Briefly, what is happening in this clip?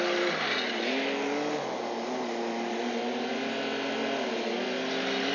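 Ford 4000 tractor engine running steadily at a distance while grading a gravel track.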